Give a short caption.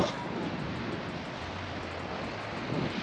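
Wind rushing over the microphone, swelling in two stronger gusts.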